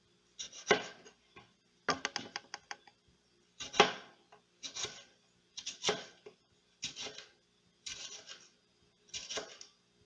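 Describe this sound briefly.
Kitchen knife slicing a tomato into rounds on a plastic cutting board.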